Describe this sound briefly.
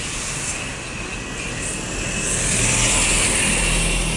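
City buses and cars passing close in street traffic: diesel bus engines running.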